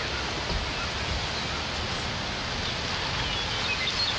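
Steady outdoor background hiss from among trees, with a few faint high bird chirps near the end.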